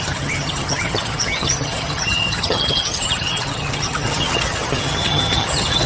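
Birds chirping in short, repeated high calls over a steady outdoor background hiss.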